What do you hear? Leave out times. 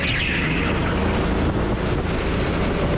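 Sodi rental go-kart engine running at racing speed, heard onboard under heavy wind and track noise.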